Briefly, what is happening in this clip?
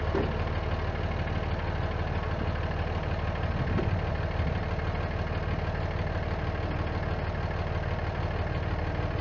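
Dodge Ram 3500 pickup's engine idling.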